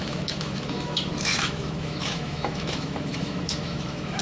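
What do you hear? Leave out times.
Eating sounds from a meal of crispy fried fish eaten by hand: scattered sharp crunches, clicks and taps of fingers and food on the plate and paper towel. A few faint drawn-out calls sound in the background, over a steady low hum.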